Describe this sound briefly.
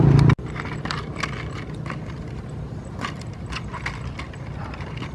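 Steel scissors snipping through a thin plastic drink bottle, a run of short irregular clicks and crinkles of the plastic.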